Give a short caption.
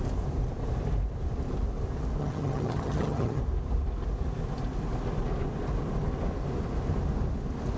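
Automatic car wash heard from inside the car's cabin: a steady, muffled rumble of water spray and wash machinery against the body.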